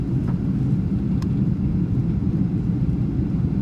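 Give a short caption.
Steady low rumble of engine and airflow noise inside the cabin of a Boeing 737-700 in descent, from its CFM56-7B turbofans and the air rushing past the fuselage.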